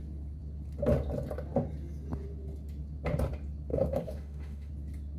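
Pineapple and guava chunks dropped by hand into a plastic blender jug of water: four separate plops and splashes, each with a knock against the jug.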